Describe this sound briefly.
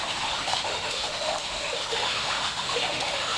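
Water pouring into a koi pond, a steady splashing and trickling that churns the pond's surface.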